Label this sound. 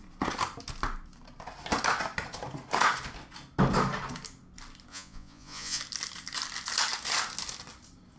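card pack wrapper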